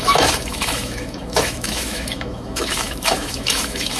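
Wooden spoon stirring and tossing creamy spaghetti carbonara in a skillet as the egg-and-cream sauce thickens on low heat: wet, sticky clicks and slaps every second or so, the loudest just under half a second in, over a low steady hum.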